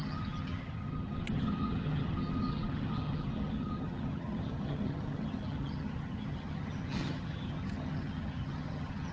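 A motor running steadily, making a constant low hum over a low rumble, with a single sharp click about one and a half seconds in.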